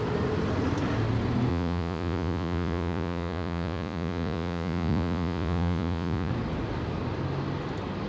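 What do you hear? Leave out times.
Fire engine's diesel engine running steadily at a low drone, mixed with street traffic noise.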